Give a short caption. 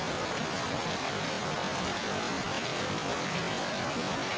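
Heavy rain falling steadily on garden foliage and a road, an even hiss with no breaks.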